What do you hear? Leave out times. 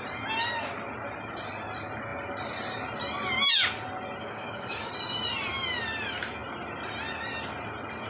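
Young kittens mewing over and over in short, high-pitched calls as they crowd their mother cat to nurse.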